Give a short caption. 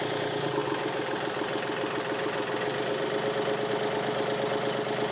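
Small inboard marine diesel engine idling steadily, heard close up through the open engine hatch.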